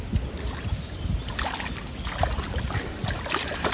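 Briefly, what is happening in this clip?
Shallow river water splashing and sloshing around a mesh keep net as barbel are handled in it and released, with irregular small splashes and drips.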